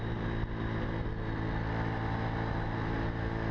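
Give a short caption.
Zongshen 190 cc single-cylinder four-stroke engine of a Super Cub–style motorcycle running under way.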